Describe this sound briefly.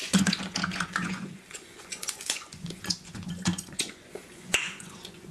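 Close-miked eating of crab legs: shells cracking and snapping in the hands, with sucking and chewing at the mouth, a steady irregular run of sharp clicks and crunches.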